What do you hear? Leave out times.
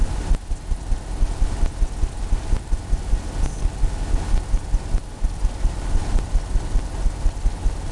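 Oil-paint brush dabbing and stroking on a stretched canvas on an easel.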